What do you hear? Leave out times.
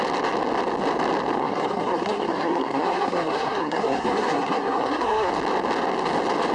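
Steady rushing noise of a passenger train running at speed, heard from just outside the coach: wheels rolling on the rails and air rushing past.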